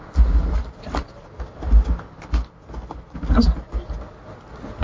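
Handling noises from working an iMac's display panel loose from its adhesive: scattered clicks and dull knocks along the glass edge, with a run of heavier bumps about four and a half seconds in.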